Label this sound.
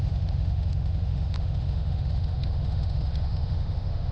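car engine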